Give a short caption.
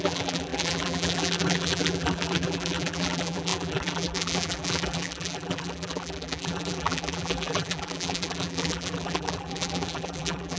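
Hail and heavy rain pelting a car's roof and windshield, heard from inside the car as a dense, steady clatter of small impacts.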